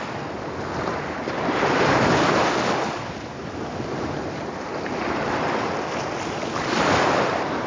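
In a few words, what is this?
ocean waves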